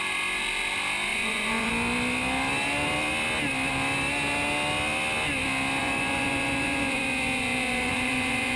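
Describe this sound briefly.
Historic open-wheel Grand Prix car's engine heard from onboard at racing speed.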